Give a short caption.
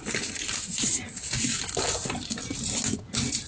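Newspaper being folded and creased by hand: irregular crinkling and rustling of paper as fingers press along the folds.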